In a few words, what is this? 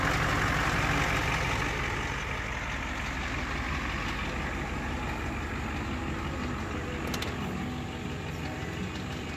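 diesel engine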